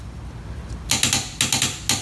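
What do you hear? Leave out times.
The ratchet head of a click-type torque wrench clicks in short runs as lug nuts are tightened on a car wheel.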